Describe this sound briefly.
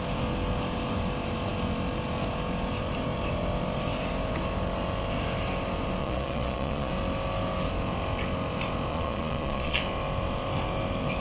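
Small battery-powered motor and fan of a homemade plastic-bottle vacuum cleaner running with a steady hum while it sucks small beads up through its hose. A few faint ticks.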